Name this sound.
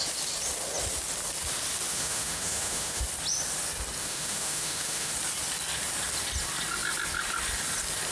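ambience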